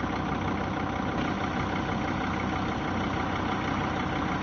Sound effects > Vehicles
djeep idle
Diesel Jeep Grand Cherokee idling in a parking lot. Loops nicely. Recorded with my phone.
car, diesel, engine, idle, motor, vehicle